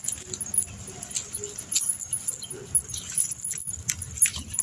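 Metal chain dog leash jangling and clinking irregularly as the dog pulls and walks on it.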